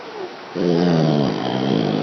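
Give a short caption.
French Bulldog grunting while sucking on a baby's pacifier.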